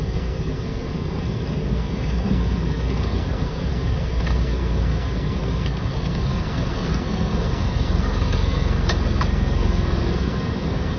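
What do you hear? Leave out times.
Peterbilt 389 semi truck's diesel engine running, a steady low rumble throughout with a few faint clicks.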